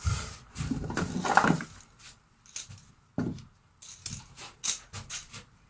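Work handling noises: a loud rustling and scraping stretch in the first two seconds, then scattered light clicks and knocks as tools and parts are picked up and set down.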